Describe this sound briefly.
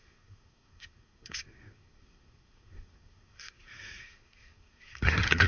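Branches and twigs scraping and snapping against a head-mounted camera as the wearer pushes through dense brush.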